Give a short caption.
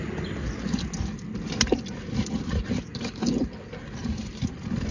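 Hands rubbing spice marinade into a whole raw lamb carcass on a wooden table.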